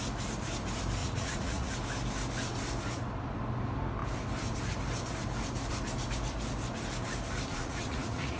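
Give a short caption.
Paintbrush bristles rubbing back and forth across a painting panel, laying down a thin, watery acrylic glaze in continuous scratchy strokes.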